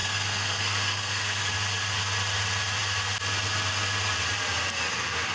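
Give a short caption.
Used manual milling-drilling machine running with its spindle and drill chuck spinning freely under no load: a steady electric motor hum and whir.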